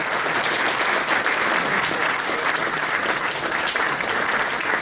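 An audience applauding steadily: many hands clapping at once in a dense, even patter.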